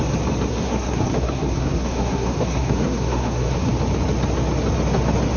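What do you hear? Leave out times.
Combine harvester running steadily while its unloading auger pours paddy grain from the spout into a trolley. The machine noise and the hiss of falling grain blend into one even sound with a strong low hum.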